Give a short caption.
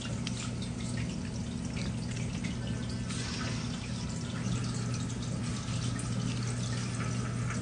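Aquarium filter running: water trickling and dripping with small splashes and ticks over a steady low hum.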